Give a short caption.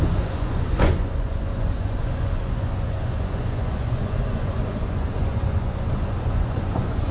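2009 Porsche Panamera Turbo's 4.8-litre V8 running, with steady engine and road noise.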